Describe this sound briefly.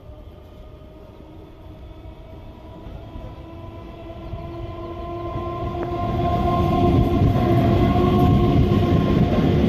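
Old-model EMU electric local train accelerating past at close range.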